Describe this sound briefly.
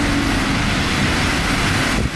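Road traffic with London buses' engines running and passing by, their low engine tones swelling and fading, with some wind on the microphone.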